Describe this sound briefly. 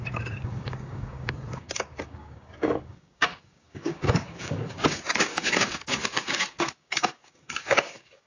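Close-up household handling sounds: a quick run of clicks, taps and clatters of small objects being picked up and set down on hard surfaces.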